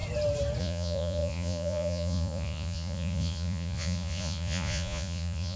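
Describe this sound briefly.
Chicks peeping repeatedly in short high chirps over a steady low rumble.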